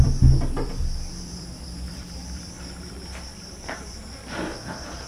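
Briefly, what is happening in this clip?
Crickets chirring as a steady high drone.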